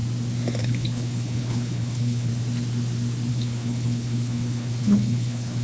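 A steady low hum with a faintly pulsing upper tone, with a few soft clicks and a brief higher hum about five seconds in.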